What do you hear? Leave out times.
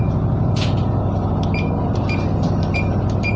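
Short high key beeps from a Furuno GP-32 GPS navigator, its cursor pad pressed over and over to step through and change a waypoint's coordinate digits. Some beeps come in quick runs, others singly, over a steady low engine hum.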